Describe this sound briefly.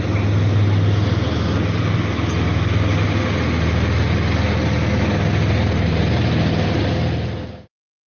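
A RiverCat catamaran ferry passing close, its engines running with a steady low drone that slowly grows louder as it nears.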